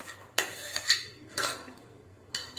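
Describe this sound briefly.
A spoon scraping and clinking against a steel mixer-grinder jar as thick raw-mango paste is worked out of it into a plastic bowl: a few irregular clinks and scrapes.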